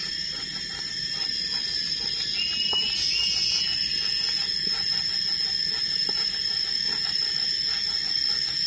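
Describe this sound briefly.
Forest insects droning steadily in several high pitches.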